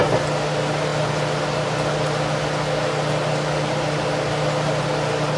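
Steady mechanical hum in a kitchen, with two light knocks near the start, about half a second apart, as a wooden spoon stirs beef and broccoli in an enamelled frying pan.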